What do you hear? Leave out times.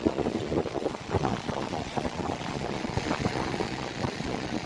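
Wind buffeting the microphone in uneven gusts over the steady rush of a rough sea, waves breaking and foaming against a seawall.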